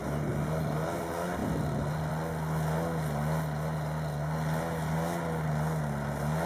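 Large radio-controlled aerobatic model plane hovering nose-up on its propeller, the motor and prop holding a steady loud drone. The pitch sags briefly about one and a half seconds in and again near the end, then rises as the throttle is opened.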